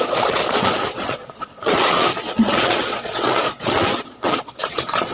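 Plastic medicine bags and packets rustling and crinkling as they are handled and sorted, with many small crackles and clicks and a couple of short pauses.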